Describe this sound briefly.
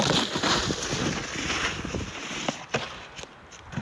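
A snowboard knocks against a corrugated culvert pipe.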